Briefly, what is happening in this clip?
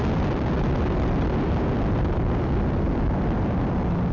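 Aprilia Tuono V4R's 1000 cc V4 engine under way, heard from on the bike over heavy wind noise.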